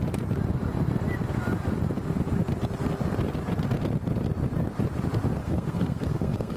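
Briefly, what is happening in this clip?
Steady rush of wind on the microphone mixed with road and engine noise from a moving car.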